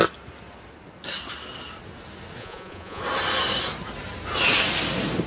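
A woman snoring heavily in bed. A loud snort comes right at the start and a shorter one about a second in, then two longer snoring breaths follow near the end.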